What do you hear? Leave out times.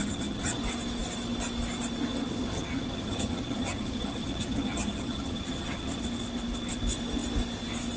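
Pencil scratching faintly on sketchbook paper in many short strokes as words are handwritten, over a steady faint electrical hum.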